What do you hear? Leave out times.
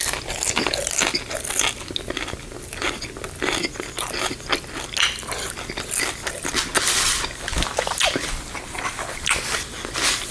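Close-up mouth sounds of a person biting and chewing crispy battered chicken balls: wet smacks and crunches coming irregularly, a few sharper than the rest.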